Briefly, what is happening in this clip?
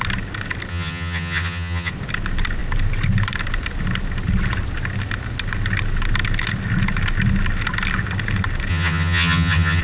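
Water lapping and sloshing against the nose of a stand-up paddleboard as it is paddled through choppy water, with a low rumble of wind on the microphone and scattered small ticks.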